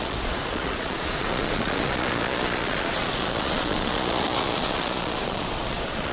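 Ocean surf breaking and washing up the sand at the water's edge, a steady rushing noise.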